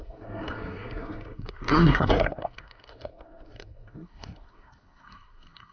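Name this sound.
water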